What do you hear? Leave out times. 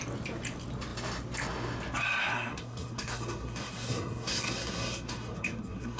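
Eating sounds at a table: metal spoons clicking and scraping against stone bowls, over a steady low hum.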